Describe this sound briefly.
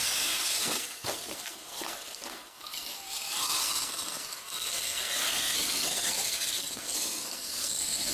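Brushless electric RC monster truck running hard over rough dirt. The high motor and drivetrain whine rises and falls with the throttle, broken by sharp knocks and rattles from bumps and landings.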